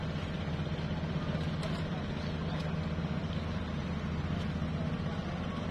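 Diesel engines running steadily on a ro-ro ferry's vehicle deck, a constant low drone of the loaded truck and the ship's machinery, with no change in pitch or level.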